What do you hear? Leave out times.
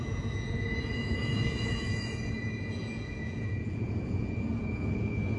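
Freight train of double-stack container cars rolling past at close range: a steady heavy rumble of wheels on rail, with high, drawn-out wheel squeals that come and go.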